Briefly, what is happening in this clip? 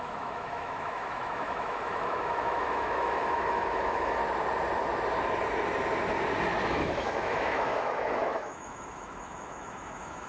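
Electric freight train with a Vectron locomotive and loaded timber wagons running through a station: steady wheel-and-rail rumble and clatter as the wagons pass.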